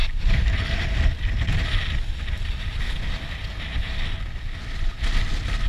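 Wind buffeting the action camera's microphone on a mountain bike in motion, mixed with the rumble of the tyres rolling over stone trail. A sharp knock sounds just after the start.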